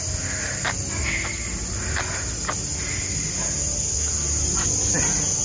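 Cicadas in the park trees, a steady high-pitched drone, with a few faint clicks.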